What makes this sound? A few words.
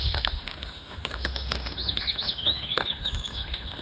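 rain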